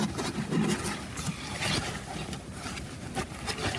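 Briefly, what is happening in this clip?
Shop rag rubbed and wiped against the combustion chambers of a BMW N54 cylinder head.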